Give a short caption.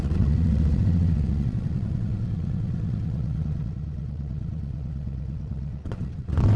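2017 Harley-Davidson Street Glide's Milwaukee-Eight V-twin running through aftermarket slip-on mufflers.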